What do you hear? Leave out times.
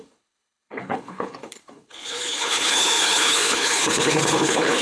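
Cordless drill run in several bursts, drilling into plywood.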